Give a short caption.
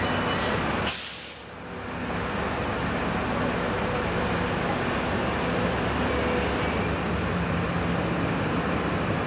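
Steady machinery and engine din on a ferry's enclosed vehicle deck.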